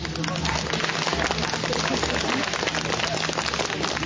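Spectators applauding: a dense, steady clatter of many hands clapping.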